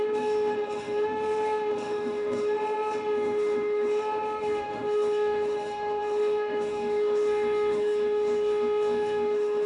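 Conch shell (shankh) blown in one long, sustained note that wavers slightly in pitch now and then.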